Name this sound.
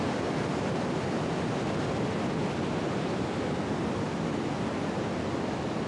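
ocean waves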